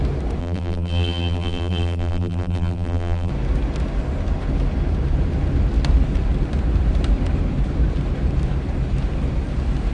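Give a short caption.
Car driving slowly on wet, puddled streets, heard from inside the cabin: a steady low engine hum and tyre noise.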